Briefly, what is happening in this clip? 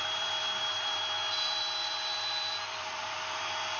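Makita RT0700C trim router, running as a CNC spindle, milling 8 mm plywood: a steady high motor whine over the rasp of the bit cutting wood.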